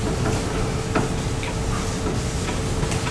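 A chalkboard eraser wiping across a blackboard: a faint rubbing with a few soft, scattered ticks.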